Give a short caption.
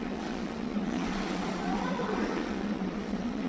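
Steady hum and hiss of an indoor pool room.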